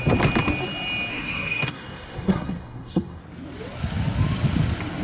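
Club Car Precedent golf cart's reverse warning buzzer sounding a steady high tone as the cart backs down the trailer ramp, cutting off about two seconds in. A few sharp thumps follow as the cart rolls off the ramp.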